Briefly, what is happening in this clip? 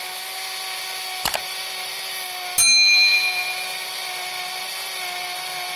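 Electric countertop blender running steadily, its motor a constant hum as it blends fruit and water into juice.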